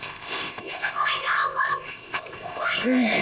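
Young children's excited voices and squeals, several at once, with a louder cry near the end, over wrapping paper crinkling and tearing.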